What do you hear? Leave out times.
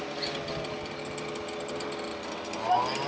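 Radio-controlled car running on an asphalt track.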